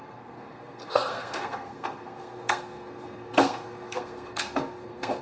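An irregular string of sharp clicks and knocks, starting about a second in, with one louder knock in the middle, over a faint steady hum.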